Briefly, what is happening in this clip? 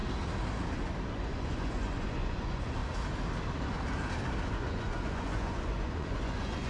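A long freight train's cars rolling past: a steady, loud rumble and rattle of steel wheels on the rails, with scattered clicks as the wheels cross rail joints.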